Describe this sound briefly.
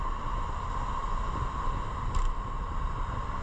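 Motorcycle being ridden at a steady speed: the engine runs evenly under a constant rush of wind over the microphone.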